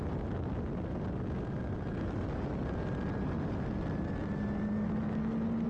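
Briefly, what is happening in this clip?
Van Diemen RF01 Formula Ireland single-seater racing car at speed, its engine running hard under a dense roar. The engine pitch climbs steadily and drops back several times.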